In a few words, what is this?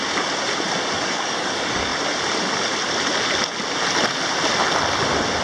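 river rapids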